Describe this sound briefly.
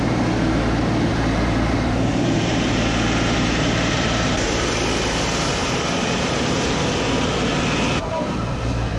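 Skid steer loader's engine running steadily at working speed as it lifts and carries a stack of hay bales.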